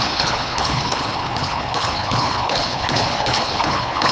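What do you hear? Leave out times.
Jump rope slapping a hardwood floor on each turn, a fast, even rhythm of taps that keeps going steadily.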